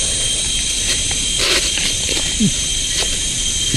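Steady, high-pitched insect chorus, with a few scattered short rustles and clicks.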